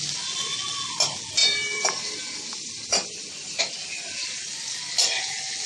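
Pointed gourd pieces sizzling in oil in a metal kadai, with a metal spatula knocking and scraping against the pan about once a second, a few strikes ringing briefly.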